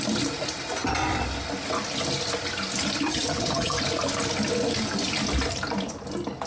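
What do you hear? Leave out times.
Kitchen tap water running over pointed peppers as they are rinsed, with a couple of knocks.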